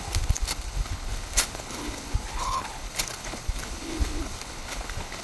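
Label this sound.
pigeon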